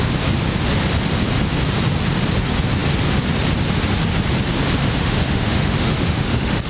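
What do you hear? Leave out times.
Steady, loud rush of airflow buffeting a camera microphone mounted on the wing of a glider in flight.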